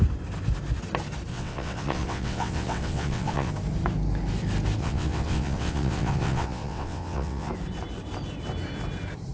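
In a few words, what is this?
cloth rubbing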